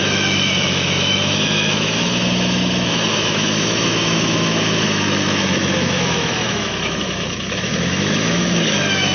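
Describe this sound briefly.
Massey Ferguson 241 DI tractor's three-cylinder diesel engine working under heavy load, hauling a trailer heaped with soil through soft, churned ground.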